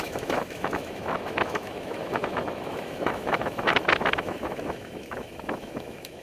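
Mountain bikes rolling down a rocky dirt singletrack: tyres on dirt and stones with frequent sharp rattles and clatters from the bikes, over wind noise on the microphone. The clatter thins and the sound dies down near the end as the riding slows.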